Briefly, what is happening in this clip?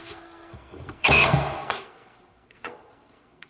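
Cordless nailer firing into plywood trim.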